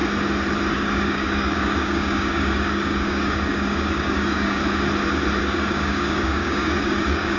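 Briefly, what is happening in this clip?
Lockheed T-33 jet trainer's turbojet engine and slipstream heard from inside the closed cockpit in flight: a loud, unchanging drone with a constant hum under it.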